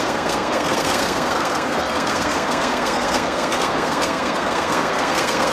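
Steady road noise inside a motorhome's cab while it cruises on a highway: an even rush of tyres, wind and engine.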